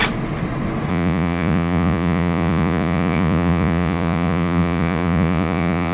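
Small 6-volt DC motor turning a 3D-printed screw-type marble lift, a steady whir. A marble clicks and rattles on the track in the first moment.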